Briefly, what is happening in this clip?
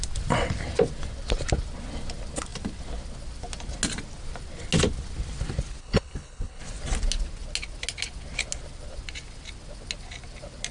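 Irregular light clicks and knocks of a screwdriver and hands working on hose clamps and hoses, with a few sharper knocks spread through.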